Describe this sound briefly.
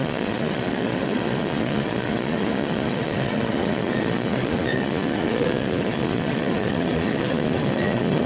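A BNSF freight train's cars rolling steadily past, wheels running on the rails.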